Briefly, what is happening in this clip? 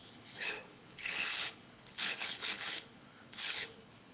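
Stiff hand brush scrubbing the welded joint of a cast aluminium part in short, separate strokes.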